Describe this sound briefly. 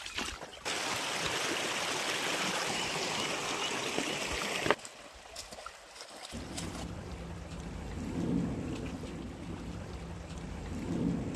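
Shallow rocky mountain stream running over stones, a steady rushing and trickling of water that changes suddenly several times between shots.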